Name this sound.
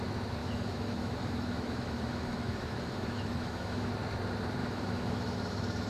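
animal call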